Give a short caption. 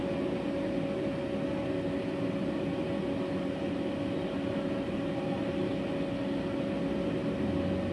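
Steady machine hum with a constant droning tone, unchanging throughout.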